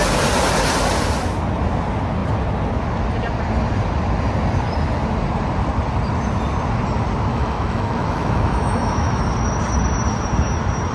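Fountain jets splashing into a pool, a loud, even rush that cuts off suddenly about one and a half seconds in. It gives way to a quieter, steady outdoor hum of distant road traffic.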